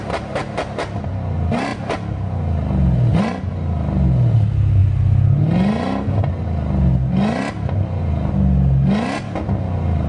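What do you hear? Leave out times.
Mercedes M113 5.0 V8 revved in repeated throttle blips through a 76 mm straight-pipe exhaust, each rev rising and falling back.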